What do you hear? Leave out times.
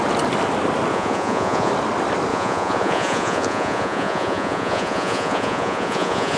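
Small waves washing in steadily in shallow surf.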